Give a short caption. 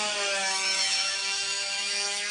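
Engine and propeller of a control-line aerobatic model aircraft running at full speed in flight.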